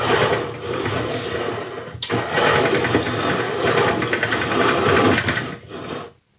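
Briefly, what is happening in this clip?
Hand-cranked pasta machine's steel rollers turning as a sheet of semolina dough is fed through on setting four.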